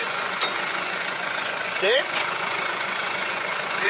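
Tractor engine idling steadily, with one sharp click about half a second in.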